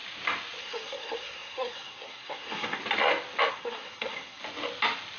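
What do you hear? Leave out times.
Vegetables and chopped garlic and onion sizzling in a ridged grill pan over a gas burner.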